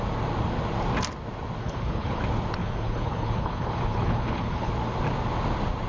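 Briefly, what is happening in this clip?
Jeep driving uphill, its engine and tyres making a steady drone as heard from the hood, the low engine note shifting in pitch a few times.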